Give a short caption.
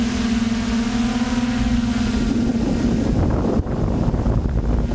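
An FPV drone's electric motors and propellers whining at a steady pitch, recorded by the onboard camera.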